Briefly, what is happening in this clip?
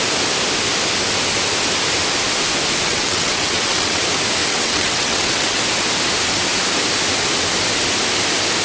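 Steady rushing of Havasu Falls and the cascades below it: a constant, loud wash of falling water with no breaks.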